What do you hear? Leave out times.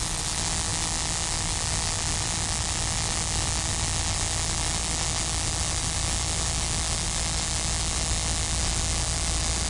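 Steady electrical hiss with a low hum running underneath, from a noisy audio mixer and microphone chain: the unwanted noise being chased down in the setup.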